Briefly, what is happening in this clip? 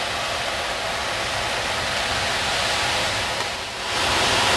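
Steady rush of sea surf breaking on the beach.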